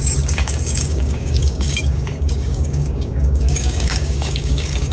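Metal key rings and clasps of self-defense keychains clinking and jangling as they are handled, in scattered small clicks. A low steady hum runs underneath.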